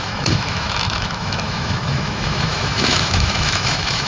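Dry corn stalks and leaves rustling and crackling as someone pushes and crawls through them, with one sharp snap about half a second in and a softer one near three seconds.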